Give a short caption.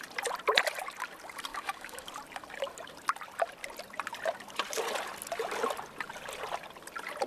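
Water trickling and splashing gently in an irregular patter.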